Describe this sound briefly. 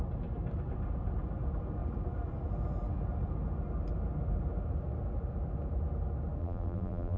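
Steady low rumble of a vehicle driving at highway speed, tyre and engine noise heard from inside the cab.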